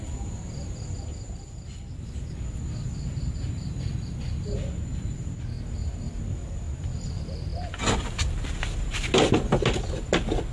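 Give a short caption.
Insects calling in a garden.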